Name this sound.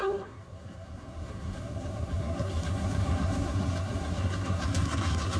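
diesel locomotive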